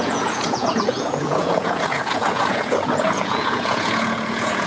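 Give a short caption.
Bass boat's outboard motor running steadily at low speed, churning the water behind the propeller.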